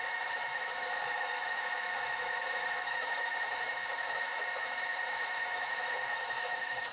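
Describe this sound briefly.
Variable-speed mini lathe running, with a steady whine at several pitches, while its cutting tool turns down a plastic pulley on the spinning shaft.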